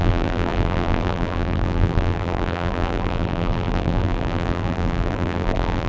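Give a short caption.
Ocean surf washing and foaming over shoreline rocks, a steady rushing, with wind rumbling on the microphone.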